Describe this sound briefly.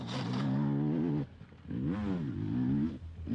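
Dirt-bike engine revving in several bursts, its pitch rising and falling with the throttle, with short dips between the revs.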